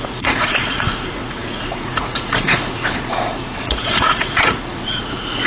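Toddler eating noodles with his fingers: scattered short, quiet mouth smacks and clicks, with a small cluster of them a little past the middle.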